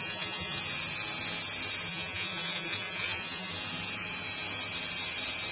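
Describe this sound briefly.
Electric tattoo machine buzzing steadily as its needle works colour into the skin of a back tattoo.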